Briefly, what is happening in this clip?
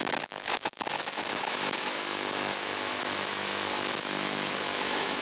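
Loud even hiss with a steady buzz beneath it, the noise of an analog FPV video receiver's audio channel.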